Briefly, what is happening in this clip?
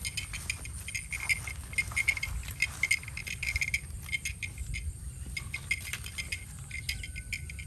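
A chorus of insects chirring: a dense, fast rattling pulse that keeps on steadily, pitched high.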